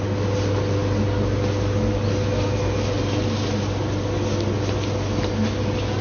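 Steady low machine hum with a fainter, higher steady tone above it, over the even background noise of an indoor market hall.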